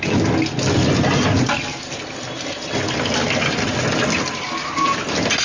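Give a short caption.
Kitchen tap running into a stainless steel sink while dishes are rinsed by hand, with splashing and intermittent knocks of the dishes against the steel.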